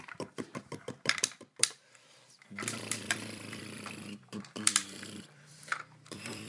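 A battery-powered toy garbage truck giving off a steady low hum in spells, near the start, then from about the middle and again near the end, amid clicks and clatter of plastic toy parts being handled.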